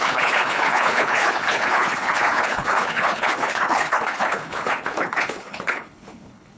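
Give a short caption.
Audience applauding, building quickly to a steady patter of many hands.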